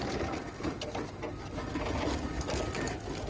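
Loaded metal store cart rolling over rough, gritty concrete, its wheels and frame rattling in a continuous irregular clatter.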